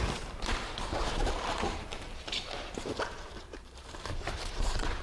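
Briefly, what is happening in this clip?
Rustling and handling of a fabric kayak skin as it is hand-stitched over the frame. Thread is drawn through the seam.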